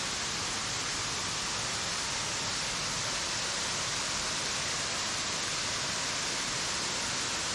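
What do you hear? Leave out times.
Waterfall: the steady rush of water pouring over a rock ledge into a river pool.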